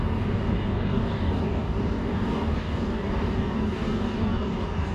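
Steady street traffic noise, mostly a low engine rumble from motor vehicles and auto-rickshaws close by, running evenly without a break.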